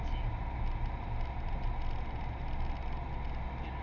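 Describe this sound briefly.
Car running and rolling at low speed, heard from inside the cabin: a steady low engine and road rumble.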